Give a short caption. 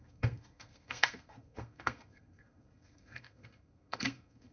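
Scattered clicks, taps and scrapes of hard plastic and metal as a Makita GA9020 angle grinder's housing is handled and its switch is worked loose with a screwdriver.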